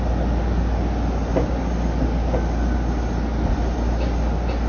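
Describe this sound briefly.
Seibu 10000 series limited express electric train heard from inside the car, running with a steady rumble of wheels on rails. Scattered sharp clicks from the rail joints, and a few tones that glide downward as the train slows toward a station.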